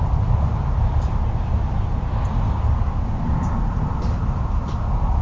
Marsh Boardwalk, St Helena Island, SC, USA - Marsh Boardwalk Trail
A recording made to the side of a boardwalk trail that passes over a marsh. Cars can be heard passing over the bridge to Fripp Island (Tarpon Blvd.) to the left, and multiple people pass by the recording location on the right. The ambience is quiet, with most sounds being quite distant.
[Tascam DR-100mkiii & Primo EM-272 omni mics]
26 December 2021, 16:57